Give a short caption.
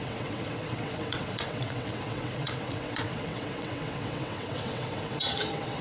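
Hot oil poured over minced garlic and chili flakes in a ceramic bowl, sizzling in several bursts.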